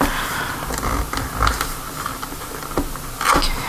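Hands rubbing and sliding on a cardboard box as it is being opened, with faint scraping and a sharper click near the end.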